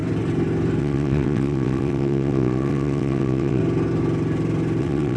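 Double-drum road roller's engine running steadily as the machine drives, an even engine note heard from the driver's seat.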